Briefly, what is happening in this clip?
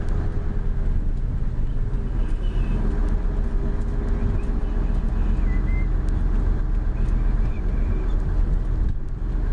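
A Mitsubishi Fuso truck's diesel engine runs steadily, heard from inside the cab while the truck drives over a rough dirt surface, with scattered cab rattles and knocks.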